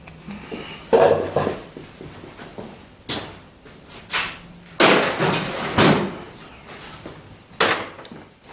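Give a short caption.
Irregular knocks and clunks with rustling between them, as the Husqvarna 125B leaf blower and tools are handled and set down on a workbench.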